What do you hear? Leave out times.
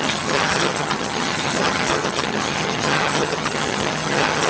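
Hinge joint field fence weaving machinery running: a loud, continuous mechanical clatter with rapid metallic clinking of wire.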